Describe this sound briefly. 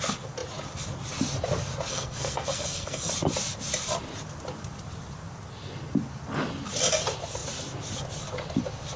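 A cloth rag wiping and scrubbing grease off the underside of a car's wheel well and suspension, in repeated scratchy rubbing strokes that come in clusters.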